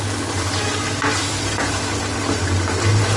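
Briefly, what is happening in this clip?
Beef chunks sizzling and bubbling in their own released juices with ginger-garlic paste in a karahi, the liquid cooking down.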